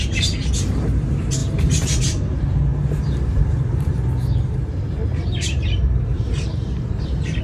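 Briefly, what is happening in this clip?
Small birds chirping, a few short, high chirps at a time.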